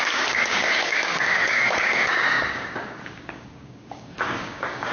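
Hand clapping and applause for a won table tennis point, dying away about two and a half seconds in. Near the end, a few sharp taps of the ping-pong ball on bat and table as the next rally starts.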